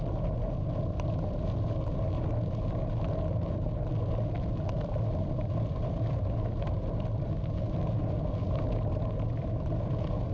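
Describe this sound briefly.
Steady, loud rumble of riding a bicycle: wind on the microphone and tyre noise, with scattered faint ticks.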